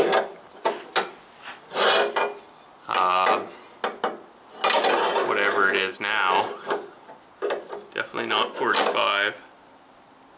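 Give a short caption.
A few sharp clicks and light scrapes of a metal square being set against a steel pipe rail, between stretches of low muttering.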